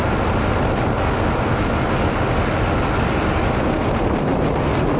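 Steady rush of wind over a helmet-mounted microphone on a motorcycle at highway speed, with the Yamaha R15 V3's single-cylinder engine and Akrapovic exhaust running underneath.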